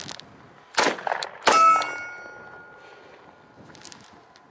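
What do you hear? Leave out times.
Sig P6 (P225) 9mm pistol fired in a few slow, spaced shots, about four in all.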